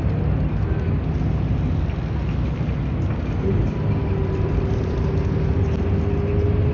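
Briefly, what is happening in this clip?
Steady low outdoor rumble with the sound of vehicles going by.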